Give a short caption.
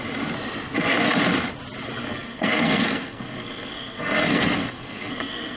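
Sewer inspection camera's push cable being pulled back out of the line hand over hand.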